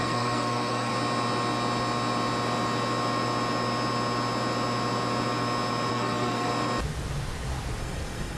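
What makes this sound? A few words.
neon sign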